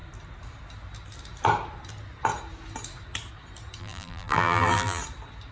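A kitchen knife chopping frog meat on a wooden cutting board: half a dozen sharp, irregular knocks of the blade on the board, the loudest about two-thirds of the way through.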